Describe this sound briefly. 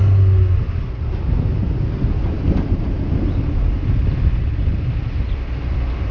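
Motor vehicle engine and road noise, a steady low rumble.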